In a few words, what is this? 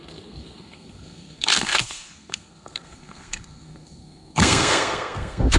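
shotgun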